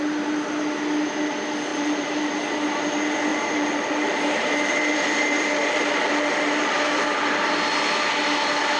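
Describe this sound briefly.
A Boeing 747 freighter's four jet engines running at taxi power as the jet rolls past: a steady whine and hiss over a strong hum.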